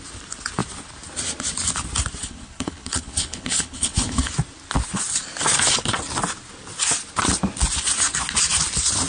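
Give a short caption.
A sheet of A5 copy paper being folded and creased by hand, with irregular scratchy rustling and crinkling as fingers press and run along the folds.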